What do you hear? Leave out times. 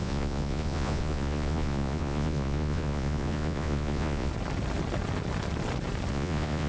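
DJI F550 hexacopter's six motors and propellers droning steadily, heard from its own onboard camera, with wind rushing over the microphone; the hum shifts in pitch now and then as the craft slowly descends in an auto-land set off by battery trouble.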